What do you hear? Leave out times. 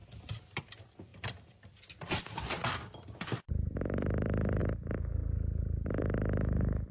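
Small clicks and rustles as a cat rummages among items on a fridge shelf.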